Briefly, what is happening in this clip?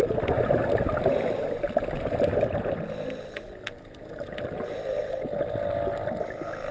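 Muffled underwater rushing and gurgling of water moving past a GoPro in its waterproof housing as a diver swims.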